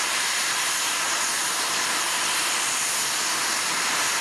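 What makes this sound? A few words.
steam locomotive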